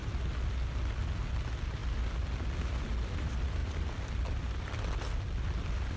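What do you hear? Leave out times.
Steady rain falling on a nylon tent, heard from inside the tent, with a low rumble underneath.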